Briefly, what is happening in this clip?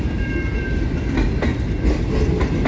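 Freight cars of a manifest train rolling past (boxcars, covered hoppers and tank cars): a steady rumble of steel wheels on rail with clickety-clack over the joints.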